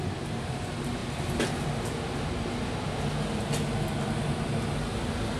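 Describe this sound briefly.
Steady low hum of a running mechanical blower.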